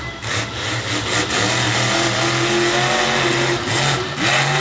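Monster truck's supercharged V8 engine running loud and revving, its pitch rising and falling, with two quick drops in pitch near the end.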